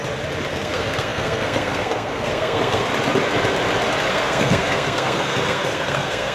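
Lionel Polar Express model train running along its track, a steady rolling rumble that gets louder about two and a half seconds in as the train passes close by.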